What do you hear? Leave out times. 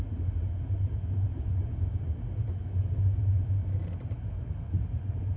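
Low, steady rumble of a PKP passenger train running, heard from inside the carriage: wheels on the rails and running gear.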